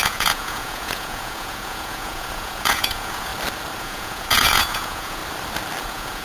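Small steel balls dropping out of a flexed stainless-steel Möbius pendant into a jar lid, each landing with a sharp clink: two right at the start, one about two and a half seconds in, a louder cluster a little later, and two more near the end, over a steady hiss.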